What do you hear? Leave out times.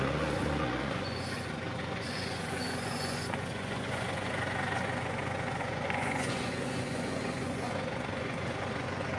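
Forklift engine running steadily, heard from the driver's seat.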